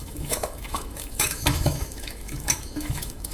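Chicken pieces being mixed by hand in a metal pot, coating them in tandoori marinade: irregular clinks and knocks against the pot, with soft squishing of the meat.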